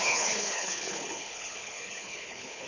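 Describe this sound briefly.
Electric dust blower running hard, blowing dust out of an open desktop PC case, its motor pitch wavering up and down as the nozzle is moved around.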